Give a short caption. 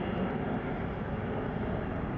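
NASA Boeing 747 Shuttle Carrier Aircraft passing low overhead.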